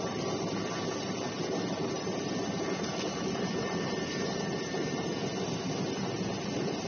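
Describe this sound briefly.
Helicopter cabin noise in flight: a loud, steady drone of engine and rotor with a faint constant hum in it, unchanging throughout.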